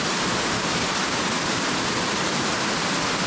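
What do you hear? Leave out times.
Shallow rocky stream flowing steadily over stones, an even rushing sound of running water.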